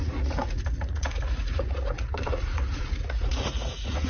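Light clicks and rattles as a handheld battery air compressor and its hose are handled at a tyre valve, the compressor motor already stopped at its set pressure. A short hiss comes near the end.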